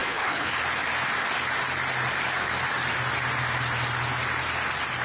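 Audience applause, a steady clatter of many hands clapping that eases slightly near the end.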